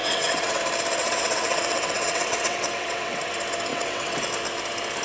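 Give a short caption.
Electric hand mixer running steadily, its twin beaters whipping egg whites into meringue in a bowl.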